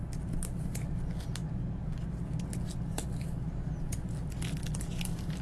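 Clear vinyl transfer tape being peeled slowly off vinyl lettering on a painted wooden block, giving small scattered crackling ticks as the adhesive lets go, thicker near the end. A steady low hum runs underneath.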